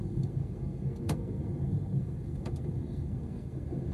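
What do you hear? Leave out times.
Steady low rumble of a moving passenger train, heard from inside the carriage.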